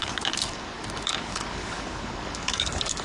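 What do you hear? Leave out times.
Light clicks and ticks of a spinning reel and rod being handled as a fishing rod is taken apart.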